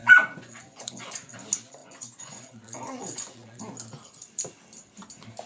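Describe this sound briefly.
Two dogs play-fighting, a pit bull and a rottweiler puppy.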